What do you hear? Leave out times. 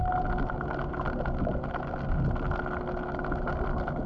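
Underwater sound picked up through a GoPro's waterproof housing: a steady mechanical hum with a constant tone, broken by scattered low thumps and short clicks.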